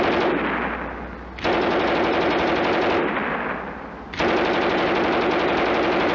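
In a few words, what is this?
machine gun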